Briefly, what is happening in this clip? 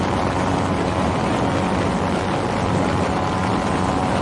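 Hirth F33 single-cylinder two-stroke engine running steadily and driving the propeller of a MiniMax ultralight in flight, with a loud rush of air over the helmet-mounted microphone in the open cockpit.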